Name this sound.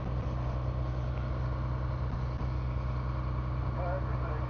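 hum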